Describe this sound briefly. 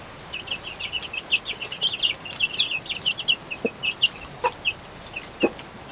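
Faverolles chicks about two and a half weeks old peeping in quick runs of short, high cheeps that go on almost without pause.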